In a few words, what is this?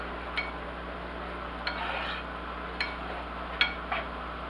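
spatula and pan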